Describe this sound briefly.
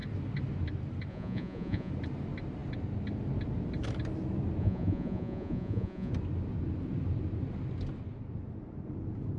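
Inside the cabin of a Fiat Panda with a 1.0 naturally aspirated three-cylinder petrol mild-hybrid engine, driven in town: steady engine and road rumble.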